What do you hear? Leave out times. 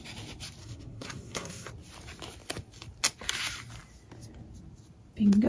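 Paper rustling, sliding and tapping as a card-stock bingo tag is pulled out of a paper tuck and a paper pocket flap is lifted in a handmade journal.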